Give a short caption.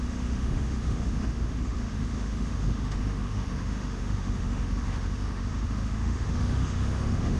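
A BMW GS adventure motorcycle's engine runs steadily at low road speed. Its low note drifts a little in pitch over a steady hiss of wind and road noise.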